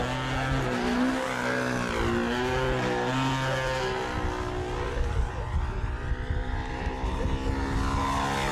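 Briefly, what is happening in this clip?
Engine of a control-line aerobatic (F2B) model airplane running continuously.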